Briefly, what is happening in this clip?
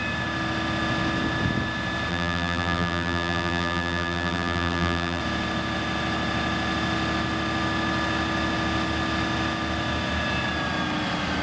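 Ford F750 truck engine running at raised revs to drive the Swaploader SL240 hooklift's hydraulics, with a steady high whine over it, as the hook arm is raised.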